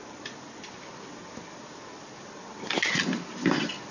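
Light handling noise from the tankless water heater's plastic heating-element block being turned over in the hands: a few faint ticks, then two short clatters about three seconds in.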